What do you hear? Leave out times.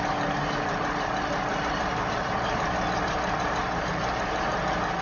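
Large farm-machinery engine running steadily at a constant speed.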